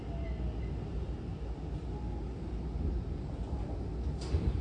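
Low, steady rumble inside a Hankyu commuter train car standing at a station with its doors closed. About four and a half seconds in there is a short, sharp burst of noise, louder than the rest, just before the doors open.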